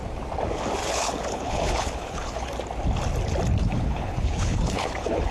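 Wind rumbling on the microphone over the flow of a shallow, rocky creek, with irregular scuffs and knocks.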